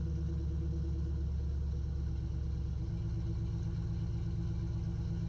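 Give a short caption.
Pontiac Trans Am WS6's LS1 V8 firing up with a short burst and settling into a steady idle, heard at the tailpipes through aftermarket long-tube headers.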